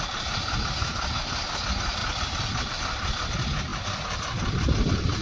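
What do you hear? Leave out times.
Heavy multi-axle goods truck's diesel engine running as it drives past under load, with tyre and road noise.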